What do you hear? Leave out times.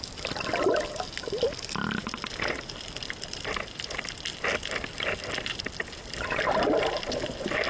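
Underwater ambience picked up by a submerged camera.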